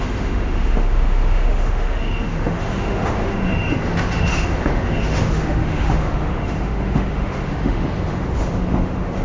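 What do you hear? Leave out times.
Road traffic on a city street: a steady rumble of passing cars.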